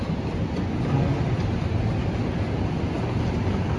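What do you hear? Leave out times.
Steady low rumble of a railway station platform.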